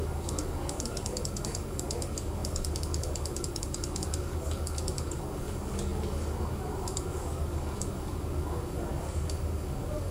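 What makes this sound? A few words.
keyboard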